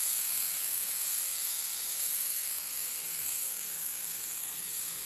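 A steam tank locomotive letting off steam through its safety valves: a steady hiss that eases slightly toward the end.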